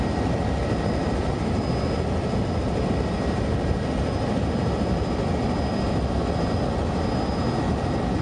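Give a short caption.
Helicopter cabin noise in flight: a steady, loud drone of rotor and engine with thin, constant high whines over it.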